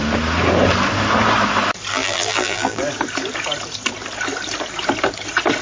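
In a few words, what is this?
water pump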